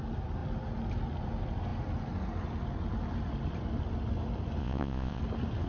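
Steady road, tyre and engine noise heard inside the cabin of a moving Audi car, a dense low rumble with a faint steady hum.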